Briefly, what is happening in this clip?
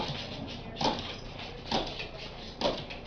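A dog jumping up and down on a tiled kitchen floor.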